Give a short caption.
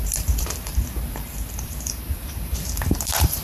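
African grey parrot cracking and crunching seeds in its beak while rooting through a plastic bag of seed mix: faint, irregular cracks and rustles, with a few sharper, louder cracks, and crinkling of the plastic bag.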